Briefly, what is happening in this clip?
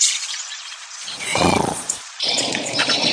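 Small songbirds chirping and calling, many short high notes overlapping.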